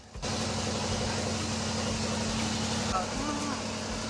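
Boat engine running steadily: a low, even hum under a rushing noise, cutting in suddenly about half a second in.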